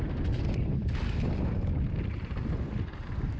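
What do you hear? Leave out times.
Mountain bike riding fast down a packed dirt and gravel trail: wind buffeting the camera microphone over the tyres on dirt, with frequent knocks and rattles as the bike hits bumps.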